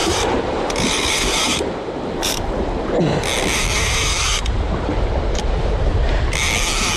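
Shimano Talica 12 lever-drag reel being cranked in spurts to bring up a hooked fish, its gears whirring four times for about a second each, with a brief blip in between. Wind buffets the microphone and waves slosh underneath.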